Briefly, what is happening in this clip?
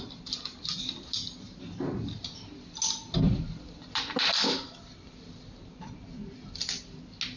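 Irregular small metallic clicks and clinks of hand tools and the compression gauge's brass adapter and hose fittings being handled on a bare diesel engine.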